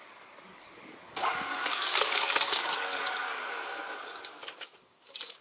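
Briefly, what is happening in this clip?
Homemade screw-cone log splitter.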